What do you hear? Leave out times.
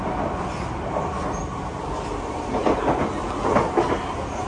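Siemens C651 metro train running, heard from inside the passenger car.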